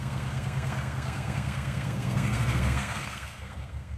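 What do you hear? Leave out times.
Square-body Chevy 4x4's engine revving under load as the truck, stuck in a deep mud hole, tries to drive out with its tyres churning in mud and water.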